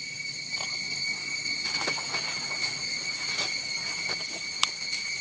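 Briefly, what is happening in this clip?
Steady high-pitched chorus of forest insects, several constant tones droning together.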